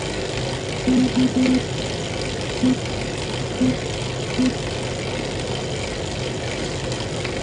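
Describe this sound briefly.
Elite Real Turbo Muin B+ trainer running steadily under pedalling.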